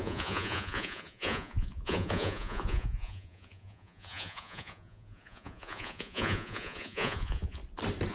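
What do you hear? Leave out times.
Hands squeezing, stretching and poking glossy slime, making irregular sticky pops and clicks in uneven bursts with short pauses between.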